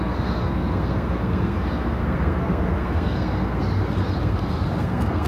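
Steady outdoor background noise with a low rumble, faint bird chirps and a few light clicks near the end.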